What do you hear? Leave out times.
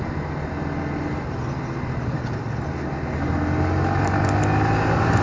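Yamaha Vixion R 155 VVA's single-cylinder engine running while riding.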